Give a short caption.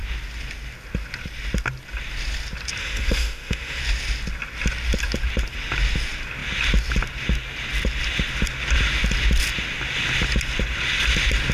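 Skis sliding and scraping over chopped-up snow: a continuous hiss that swells and fades through the turns, with frequent short knocks as the skis ride over bumps. Wind rumbles on the body-worn camera's microphone underneath.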